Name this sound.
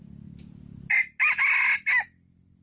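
rooster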